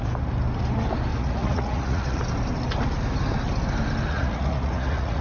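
An engine idling steadily, a low, even drone.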